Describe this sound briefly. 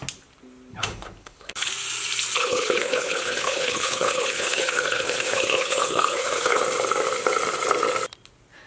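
Bathroom sink faucet turned on and running hard, water splashing as hands rinse the face.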